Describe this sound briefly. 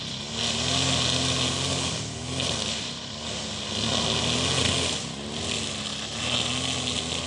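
Petrol brush cutter running at cutting speed.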